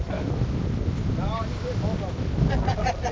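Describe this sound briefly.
Strong wind buffeting the microphone in gusts, with people talking in the background.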